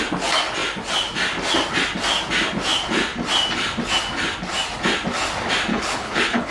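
Foot pump worked in quick, even strokes, each one a short rush of air through the hose, a little under two a second, inflating the rigid keel of an inflatable boat.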